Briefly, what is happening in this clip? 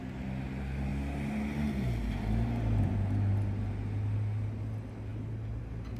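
Nice Robus sliding-gate operator's motor running, its pinion driving the gate along the toothed rack.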